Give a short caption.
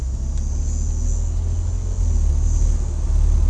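Car engine and road noise heard inside the cabin, a steady low rumble as the car moves off from a stop and drives on. A few clicks and a short beep come early, before the rumble builds.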